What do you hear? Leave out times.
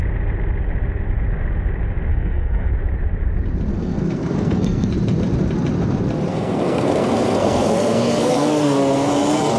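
Motor scooter engines running as a group of scooters rides through city traffic, heard from the rider's own scooter with road and wind noise on the microphone.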